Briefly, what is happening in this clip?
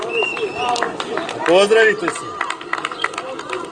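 Voices calling out across a football pitch.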